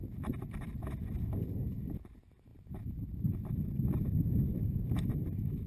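Hooves of a ridden horse striking a soft grass and dirt track in a regular rhythm, heard from the saddle, under a low rumble of wind on the microphone that drops away briefly about halfway through.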